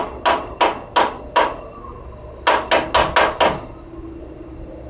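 A lump of garlic bread burnt hard as charcoal is knocked against the inside of a microwave oven. There are six evenly spaced, sharp ringing knocks, then after a short pause five quicker ones. The hardness of the knocks shows how completely carbonised the bread is. A steady high chirring of insects runs behind.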